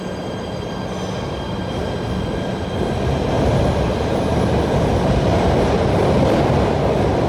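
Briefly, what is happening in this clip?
A Kawasaki-built PATH PA5 subway train departing the platform, with several high steady whining tones as it gets under way.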